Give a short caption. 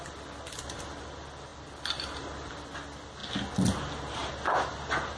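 Scattered light clicks and taps of a hand tool working on the metal housing of a Honda Civic electric power steering rack during disassembly.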